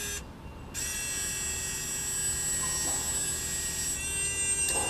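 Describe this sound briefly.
Traxxas Pro Scale winch on an RC crawler.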